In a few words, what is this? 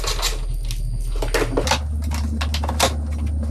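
hand tools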